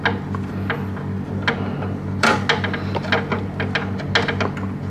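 Small irregular clicks and ticks as a screw is driven in to fasten a PCIe card's metal bracket to the PC case, a few a second, over a low steady hum.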